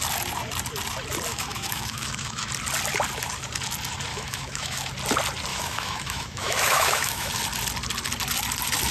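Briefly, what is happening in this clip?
Shallow lake water lapping and trickling.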